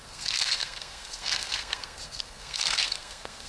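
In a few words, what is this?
book pages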